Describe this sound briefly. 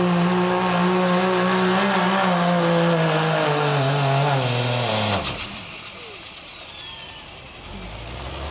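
Dodge Ram turbo-diesel pickup pulling a sled at full throttle: the engine runs hard under heavy load.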